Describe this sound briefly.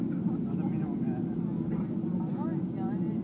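Steady drone of a Boeing jet airliner's engines at taxi idle, heard from inside the passenger cabin, with a constant low hum and no rises or drops in level. Faint, indistinct passenger chatter sits over it.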